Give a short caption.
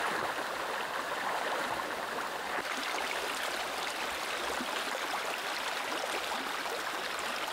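Shallow stream running steadily, with splashing several times as bare feet wade through the water.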